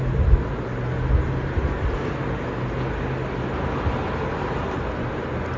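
Steady background hum with a low hiss, with a few faint low knocks in the first second.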